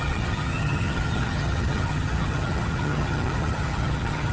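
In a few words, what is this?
siren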